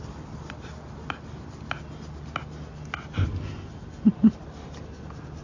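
Black Labrador panting in the heat, faint short breaths at about one every half second. A soft low thump follows, then two short low sounds in quick succession near the end.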